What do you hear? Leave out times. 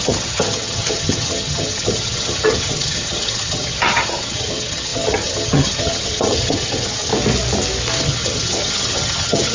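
Garlic, ginger and sliced onion sizzling in hot oil in a stainless steel wok, stirred with a wooden spatula that clicks and scrapes against the metal now and then.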